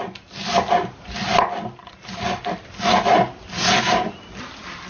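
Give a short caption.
Chef's knife chopping Swiss chard stems on a wooden cutting board.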